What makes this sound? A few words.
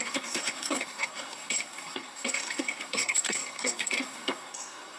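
ball joint press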